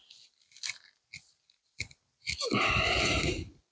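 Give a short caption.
Victorinox Swiss Army Camper pocket-knife blade whittling a wooden stick into a pot hook: a string of short cuts and shaving scrapes.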